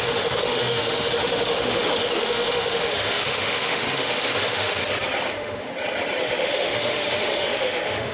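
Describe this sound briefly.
Model train running along the track: a small electric locomotive motor whirring steadily, with the wheels of the wagons clicking rapidly over the rail joints.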